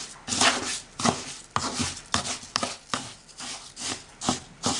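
Wooden spoon stirring and scraping dry couscous semolina in a wooden bowl: a rhythmic run of short scrapes, about three a second.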